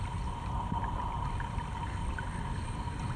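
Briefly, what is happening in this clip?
Kayak paddling: the paddle blades dip and drag through calm river water, with water trickling and dripping off the blades and a few faint ticks, under a steady low rumble and a steady high tone.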